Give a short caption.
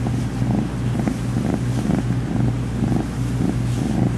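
A kitten purring steadily while it is stroked by hand, a continuous low rumble.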